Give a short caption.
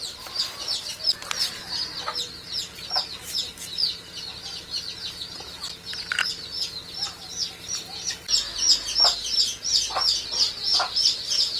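Chickens clucking with a dense, continuous run of rapid high chirps, over short sharp clicks and cuts as vegetables are sliced and peeled on a boti's curved iron blade.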